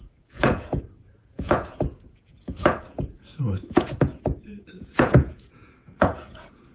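Kitchen knife slicing through cooked char siu pork and knocking on the cutting board, about six strokes roughly a second apart, each with a sharp tap and a quick second knock.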